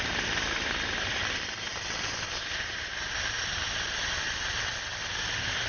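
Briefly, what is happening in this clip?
Hovering helicopter's rotor and engine noise heard up close from the rescue hoist, a steady heavy wash.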